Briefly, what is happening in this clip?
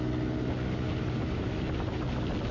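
Motor scooters, Yamaha Aerox, ridden at speed on a road, heard through the racing clip's onboard camera audio: a steady engine drone with a constant low hum under a rushing noise that holds at an even level and starts suddenly.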